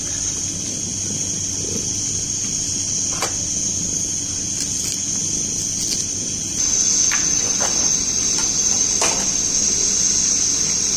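Crickets trilling steadily in one high pitch, a little louder about six and a half seconds in, with a few short sharp taps scattered through.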